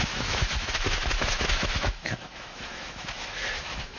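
Cloth microwavable neck wrap handled and squeezed close to the microphone: quick crackly rustling and scratching for about two seconds, then softer rustling.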